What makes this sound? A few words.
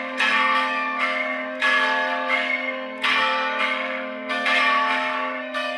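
church bell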